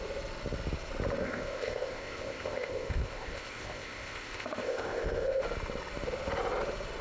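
Muffled underwater noise of water moving around a camera below the surface: uneven low rumbling with a hollow mid-pitched wash that rises and falls every second or two.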